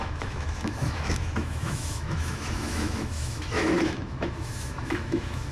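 Irregular knocks and clatter of tools and fittings being handled, over a steady low hum, with a louder clatter about four seconds in.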